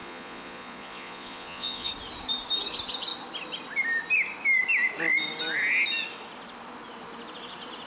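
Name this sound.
bee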